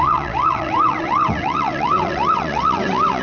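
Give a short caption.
Police car siren in a fast yelp.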